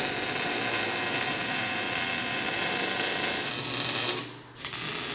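MIG welder laying a weld on the steel armrest and chair-base frame: a steady crackling run of about four and a half seconds, a brief pause, then a second short weld near the end.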